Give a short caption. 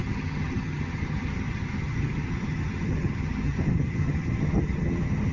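Caterpillar backhoe loader's diesel engine running steadily at low revs, with a faint steady high whine over it.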